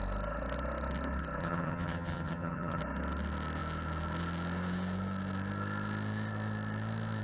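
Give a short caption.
Honda ATC 70's small single-cylinder four-stroke engine running under way, its pitch rising and falling with the throttle.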